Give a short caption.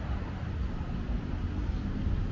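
City street ambience: a steady low rumble of road traffic, with vehicles passing now and then.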